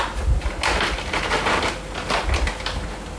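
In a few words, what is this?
handling noise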